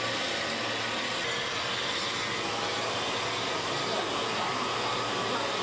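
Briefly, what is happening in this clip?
Electric grinding wheel running as a glass snuff-bottle blank is held against it and ground to shape: a steady whir and hiss with a low hum underneath.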